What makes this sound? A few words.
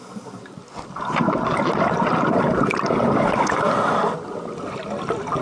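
scuba bubbles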